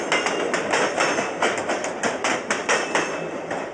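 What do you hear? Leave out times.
Railcar wheels clacking over jointed rail close by.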